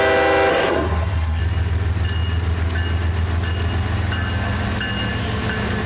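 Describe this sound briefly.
Union Pacific freight train passing close at speed.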